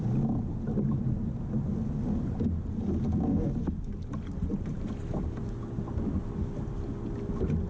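Wind rumbling on the microphone and water moving against a fishing kayak, with a few faint clicks.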